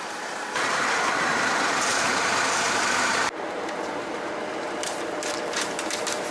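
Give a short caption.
Steady city street background noise with a low traffic hum, in several stretches that jump abruptly in level.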